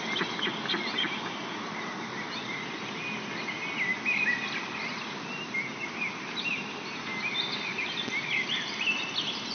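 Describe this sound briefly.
White-tailed eagle chick calling.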